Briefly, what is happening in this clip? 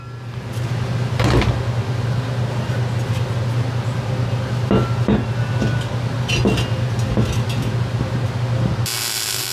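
MIG welding and angle grinding on thin steel plate, in several separate stretches of loud, hissing tool noise over a steady hum. Short pauses between them hold a few sharp metal knocks.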